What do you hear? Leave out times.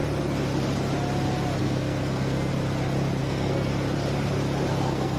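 Quad bike (ATV) engines running steadily as the bikes drive through a shallow stream.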